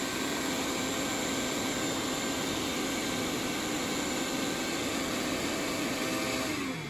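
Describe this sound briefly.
Shop vac and heat gun on high running together from a battery-fed inverter, a steady loud whir with a few steady tones.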